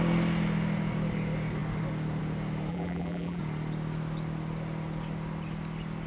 Various bird calls, Agricultural areas in mountain villages, traffic sound
Zoom H2n MS+XY